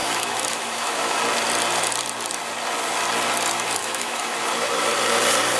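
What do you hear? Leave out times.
A 1-inch by 30-inch benchtop belt sander running, its abrasive belt grinding the stitched edge of a thick leather holster. Under the motor's steady hum.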